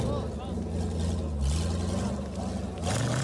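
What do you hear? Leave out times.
Off-road competition vehicle's engine revving hard over and over, its pitch repeatedly rising and falling, under load climbing a steep dirt slope. Many sharp cracks and clicks run through it.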